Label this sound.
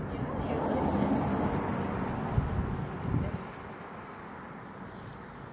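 traffic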